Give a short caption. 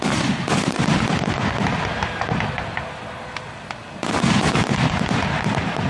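Fireworks display.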